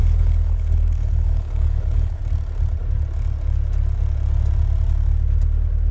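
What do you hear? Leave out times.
Mercedes 206D van's diesel engine running, heard from inside the cab. Its low drone swells and eases several times as the van speeds up and slows through the streets.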